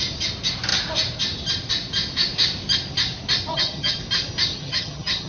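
A bird calling in a fast, regular series of short, high notes, about four a second, over a steady low hum.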